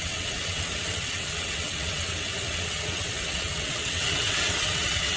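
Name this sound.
blower motor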